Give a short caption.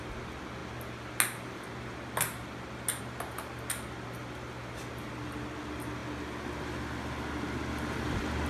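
Lasko Wind Machine floor fan running steadily with a low hum, ping pong balls riding its front grille.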